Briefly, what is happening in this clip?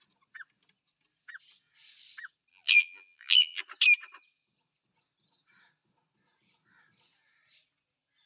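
Teetar (francolins) calling.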